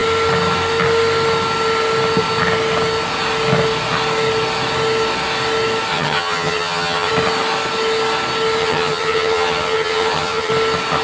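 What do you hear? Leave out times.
Electric hand mixer running steadily, its beaters whipping cream in a plastic bowl: an even motor whine over a constant rush.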